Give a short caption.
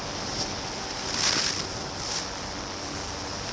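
Wind buffeting the camera microphone in irregular gusts, over the steady drone of a Pegasus Quantum 912 flexwing microlight trike's Rotax 912 engine in flight.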